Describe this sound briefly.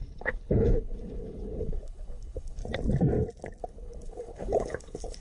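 Water gurgling and sloshing, with irregular sharp clicks and knocks throughout and a faint hiss at times.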